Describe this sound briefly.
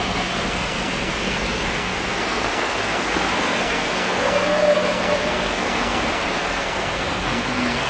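A vehicle's tyres driving through shallow seawater flooding a road tunnel: a steady rush of splashing water, with a steady low hum underneath.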